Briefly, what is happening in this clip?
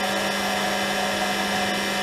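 Metal lathe running, turning a steel sleeve held in the chuck: a steady mechanical whine made of several constant tones.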